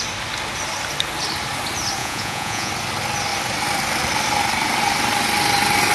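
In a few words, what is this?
outdoor ambience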